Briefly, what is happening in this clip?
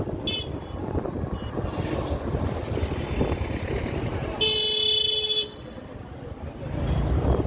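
Busy street traffic heard from a moving vehicle, with a steady rumble of engines and tyres. Vehicle horns sound over it.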